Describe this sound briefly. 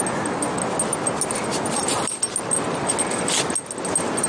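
A dog digging in beach sand, its paws scraping with quick, scratchy strokes over a steady rushing background.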